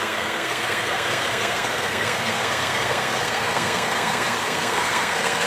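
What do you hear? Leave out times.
PKP ET22 electric freight locomotive hauling a single open coal wagon as it passes: an even rolling rumble and hiss, with a steady high whine over it, growing slightly louder.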